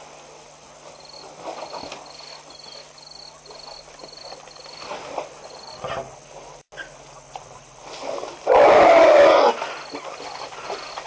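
African elephant giving a single loud call, about a second long, roughly three-quarters of the way through, over faint scattered sounds from the herd.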